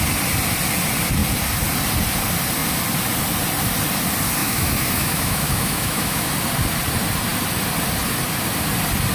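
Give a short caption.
Waterfall pouring into its plunge pool: a steady, loud rush of falling water.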